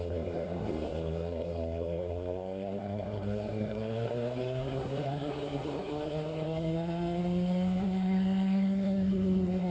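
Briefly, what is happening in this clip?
Racing kart engine heard from the onboard camera.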